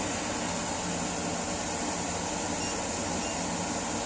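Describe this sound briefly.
Pot of water at a hard rolling boil with homemade boilies cooking in it: a steady, even rushing noise that does not change.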